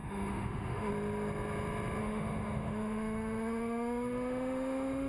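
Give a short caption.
1999 Kawasaki ZX-6R's inline-four engine at speed on track.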